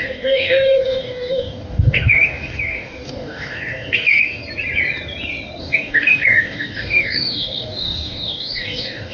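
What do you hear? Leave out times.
Dawn chorus of many small birds chirping and twittering together, in overlapping short bursts of calls.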